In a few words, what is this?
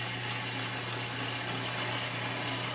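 drill press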